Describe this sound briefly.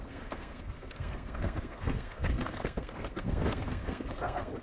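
Mountain bike rolling fast over a dirt forest trail.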